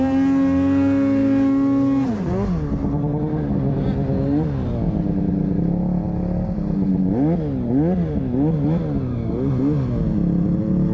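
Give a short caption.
Two-stroke snowmobile engine under the rider.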